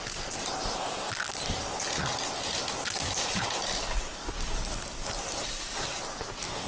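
Shark Navigator vacuum sucking up crunchy debris: irregular crackles and sharp clicks over the motor's hiss, with the sharpest snap about three seconds in.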